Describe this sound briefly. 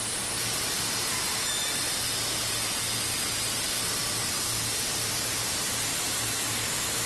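Overhead bridge crane running in a steel shop: a loud, steady rumble with a low hum.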